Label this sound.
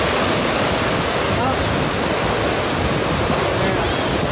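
ocean waves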